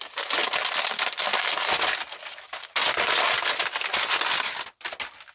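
Crinkling and tearing of a gift's wrapping as it is pulled open by hand, in dense, irregular rustles that stop near the end.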